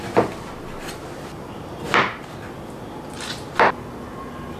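Kitchen knife cutting muskmelon on a wooden chopping board: four sharp knocks of the blade on the board, the loudest a little over one and a half seconds in, with a few lighter taps between.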